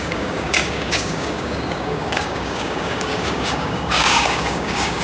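Hands handling and opening a cardboard product box to take out a body spray bottle. There are two short sharp taps a little under a second in, then a brief rustling scrape a little after four seconds.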